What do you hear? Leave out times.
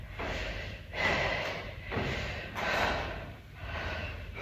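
A person breathing hard and rhythmically from exertion during a fitness-test exercise.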